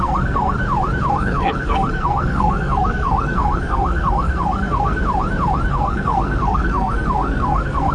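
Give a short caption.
Emergency response vehicle's siren in yelp mode.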